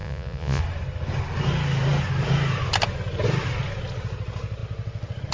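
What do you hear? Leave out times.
A motor scooter engine running with steady firing pulses.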